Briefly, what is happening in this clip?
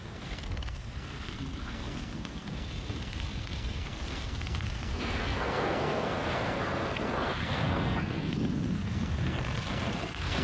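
Wind buffeting the microphone of a camera worn by a skydiver descending under an open parachute canopy, a steady low rumbling rush that swells and eases in gusts.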